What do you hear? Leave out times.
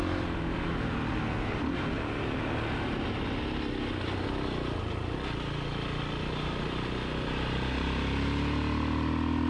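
Fantic Caballero 500's single-cylinder engine running under way. Its pitch climbs as it accelerates and drops back several times through the gears and bends.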